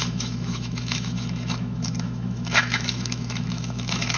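Paring knife trimming the outer layers off an onion: scattered, irregular crunches and crackles of blade and skin, over a steady low hum.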